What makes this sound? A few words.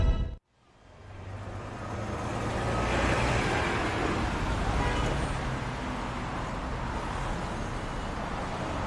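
car horn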